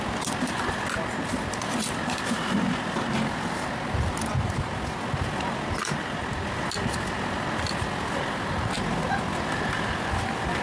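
Scattered light clicks and knocks of hands and tools handling an opened plastic toy case and its circuit board, with one sharper click a little past halfway, over a steady low background rumble.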